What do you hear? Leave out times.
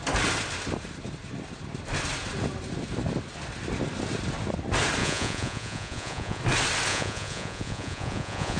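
Funicular car descending on its rails.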